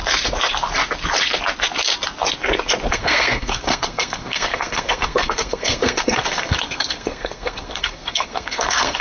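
Close-miked eating sounds of a person biting and chewing pizza crust: many irregular crisp crunches and mouth clicks.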